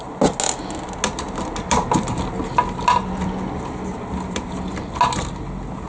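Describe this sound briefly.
Irregular light clicks and taps of a small screwdriver working tiny screws out of a plastic 1/16 scale RC truck chassis.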